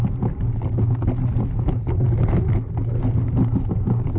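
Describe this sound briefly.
Mountain bike descending a rocky singletrack, heard from a handlebar camera: steady wind rumble on the microphone under constant rattling and knocking of the tyres and frame over rock.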